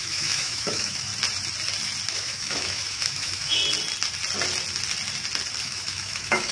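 Steel spatula stirring and scraping vegetable fried rice in a kadai, with a few light knocks of the spatula against the pan over a faint steady sizzle.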